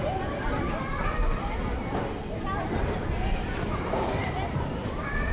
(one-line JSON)
{"title": "Jardin du Luxembourg", "date": "2010-07-29 17:15:00", "description": "Terrain de jeux, playground", "latitude": "48.85", "longitude": "2.33", "altitude": "45", "timezone": "Europe/Paris"}